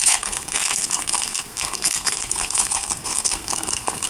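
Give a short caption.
Foil wrapper of a Panini Adrenalyn XL trading-card booster pack being torn open and crumpled by hand: irregular crinkling and crackling.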